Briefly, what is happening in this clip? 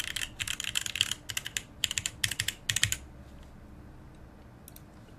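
Mechanical keyboard typing on a solid-brass CherryB Neo87 fitted with Holy Panda X tactile switches and DCX keycaps.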